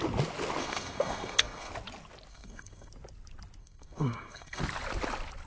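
Water splashing and sloshing against a kayak, with a single sharp click about one and a half seconds in.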